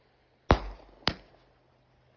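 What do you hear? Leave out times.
A 906 Fireworks Lil Uber firework cake firing.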